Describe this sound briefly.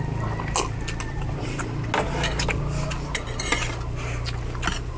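Cutlery clinking against plates and bowls now and then during eating, with a few sharp louder clinks over a low steady background rumble.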